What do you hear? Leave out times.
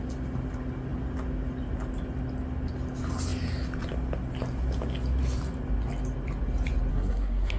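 Shih Tzus chewing raw bell pepper strips, with faint scattered crunches. A low steady hum runs underneath.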